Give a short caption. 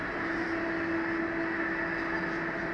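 Steady interior noise of a Kuala Lumpur Airport Express train carriage.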